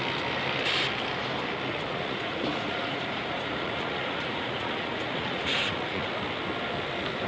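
Web inspection and sheeting machine running at high speed, a steady dense mechanical clatter. Two short hisses come about half a second in and about five and a half seconds in.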